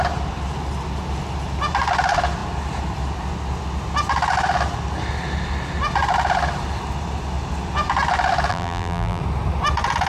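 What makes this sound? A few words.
turkey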